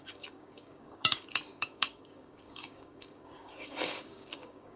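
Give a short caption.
A person eating rice with a spoon.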